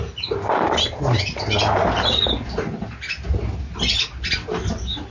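Caged birds shuffling and pecking in a bird room: irregular scratching and clicking on perches and cage wire, with a few short, faint chirps.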